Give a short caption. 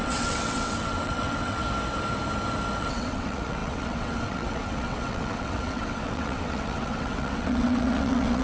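Concrete pump truck's diesel engine running steadily while its boom folds down, with a steady high whine over the engine.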